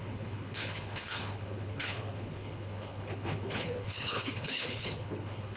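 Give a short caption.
Butter melting in a hot non-stick pan, crackling and spitting in short, irregular bursts, with a steady low hum beneath.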